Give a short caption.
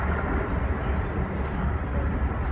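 Amtrak Acela train under way: a steady, unbroken rumble of the running train.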